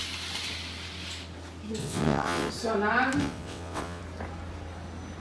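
A short sliding swish right at the start as the balcony door is opened, then a person's voice speaking briefly about one and a half seconds in, over a steady low hum.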